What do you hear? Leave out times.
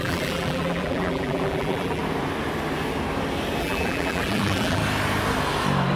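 Boeing 777-300ER's GE90 jet engines running loudly as the airliner rolls out along the runway after landing, with a deep rumble under the noise.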